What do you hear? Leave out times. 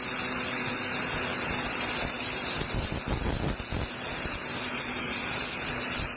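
Dental air polisher spraying bioactive glass powder on stained teeth: a loud, steady hiss.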